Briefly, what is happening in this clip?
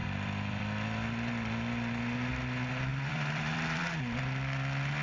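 An engine running, its pitch rising and falling as the revs change.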